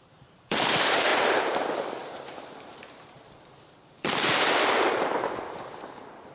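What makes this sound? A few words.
shotgun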